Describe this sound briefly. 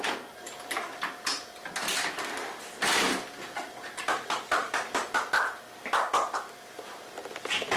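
Deadbolt and knob of a glass-panelled French door being worked to unlock and open it: a string of small clicks and rattles.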